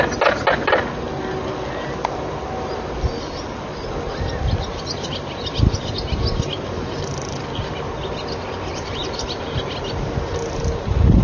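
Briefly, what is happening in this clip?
A bird calling.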